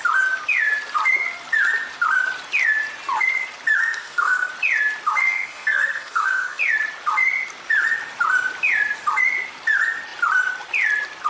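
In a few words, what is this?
bulbul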